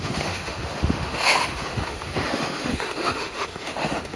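Ice-skate blades scraping and hissing on rink ice as two skaters shuffle along, with a sharper scrape about one and a half seconds in, over a low rumble.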